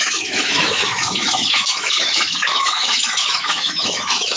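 Water running and splashing, with scattered small clicks and knocks.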